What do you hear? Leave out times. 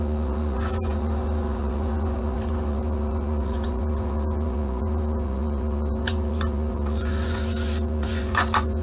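Origami paper being handled and folded.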